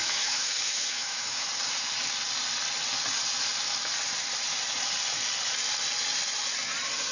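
Marinated chicken pieces sizzling steadily in hot oil in a nonstick wok, stirred with a wooden spatula. Near the end a glass lid goes on and the sizzle turns quieter.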